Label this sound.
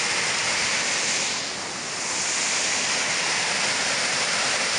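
waterfall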